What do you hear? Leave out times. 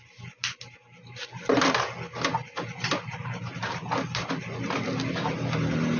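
Metal clinks and knocks of bolts and a hand tool being handled on a motorcycle engine's water pump cover.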